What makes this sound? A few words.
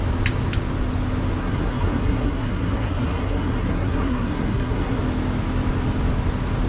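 machine hum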